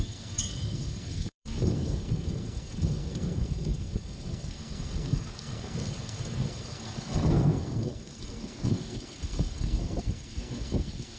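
Hailstorm with heavy rain: a dense, irregular pelting of hailstones and rain with many low thumps, and a louder surge about seven and a half seconds in. The sound cuts out for an instant just under two seconds in.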